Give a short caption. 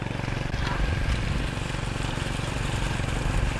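An engine running steadily at an even pace.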